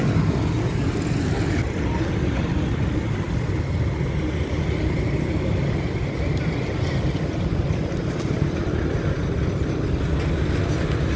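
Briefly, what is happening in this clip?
Steady road-traffic rumble from vehicles on a dusty road.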